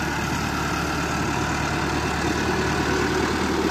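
Massey Ferguson 385 tractor's four-cylinder diesel engine running steadily as the tractor drives across the field, a little louder in the last second or so.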